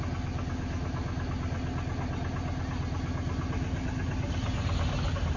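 A wooden fishing boat's engine running steadily at idle. About four and a half seconds in it gets a little louder, with a brief rushing hiss.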